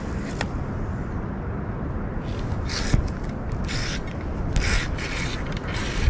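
Wind rumbling on the microphone, with a run of short rasping, creaking bursts from about two seconds in: handling noise of the rod and baitcasting reel being worked close to the microphone.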